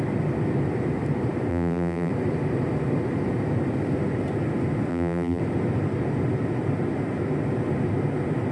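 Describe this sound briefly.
Steady roar of engines and airflow inside a jet airliner's passenger cabin in flight at altitude, with a faint constant tone running above the rumble.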